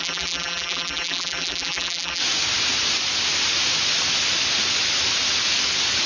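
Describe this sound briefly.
A steady, even hiss with no pauses or changes, strongest in the upper-middle range.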